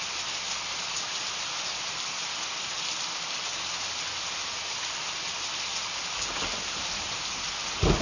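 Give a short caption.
Steady heavy downpour of rain, with two peals of thunder.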